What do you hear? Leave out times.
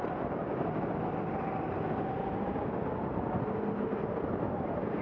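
Go-kart motor running hard, heard from the driver's seat, its pitch slowly rising and falling with the throttle through the corners.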